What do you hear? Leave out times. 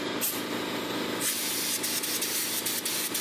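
Compressed-air gravity-feed paint spray gun hissing as paint is sprayed.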